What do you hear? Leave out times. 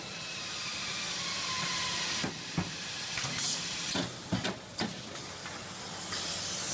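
Automated sheet-metal bending machine running through its cycle.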